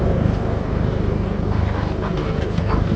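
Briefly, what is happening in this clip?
Car engine running at a crawl while towing a wooden cart loaded with long boards, with a steady low hum.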